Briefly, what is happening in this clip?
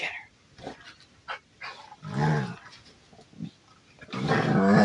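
Two dogs play-fighting, growling at each other.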